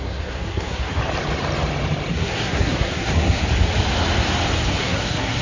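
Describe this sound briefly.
Wind buffeting the microphone with a steady low rumble.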